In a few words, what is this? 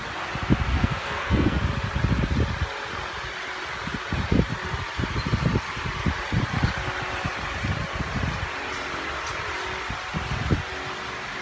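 wind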